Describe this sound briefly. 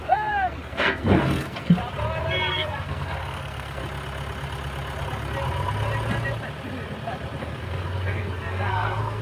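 Diesel engines of a Mahindra 575 DI tractor and a backhoe loader running steadily under heavy load, with the tractor straining hard enough on its loaded trailer that its front wheels lift. Voices call out several times over the engines.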